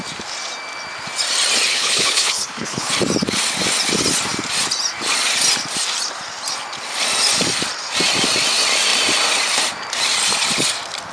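Radio-controlled rock crawler's motor and gear drive whining in repeated spells of throttle as it climbs over boulders, with short knocks of its tyres and chassis on the rock.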